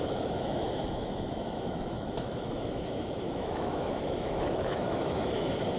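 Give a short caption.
Heavy ocean swell breaking and washing over a coastal rock ledge.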